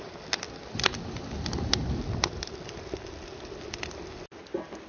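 Irregular crackling and popping over a steady hiss, with a low rumble for a couple of seconds. The sound breaks off abruptly about four and a half seconds in and goes on more quietly.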